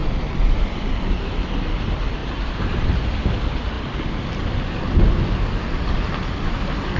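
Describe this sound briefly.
Outdoor town-square ambience: a steady hiss of distant road traffic and city noise, with a few brief low knocks.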